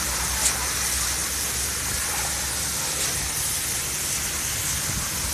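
Concrete pump engine running steadily, a low drone with a constant hiss over it as concrete is pumped into the slab, and one sharp tick under a second in.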